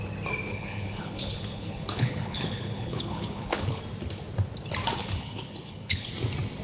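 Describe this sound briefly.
Doubles badminton rally: repeated sharp racket hits on the shuttlecock and players' footsteps on a wooden court floor, echoing in a large sports hall, with voices from neighbouring courts.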